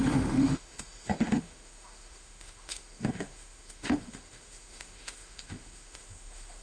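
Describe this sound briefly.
Kitchen handling sounds: eggs tapped and handled over plastic bowls with sharp clicks.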